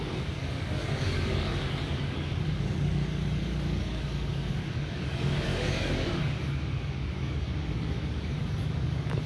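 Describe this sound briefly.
Vehicle engine running with a steady low hum.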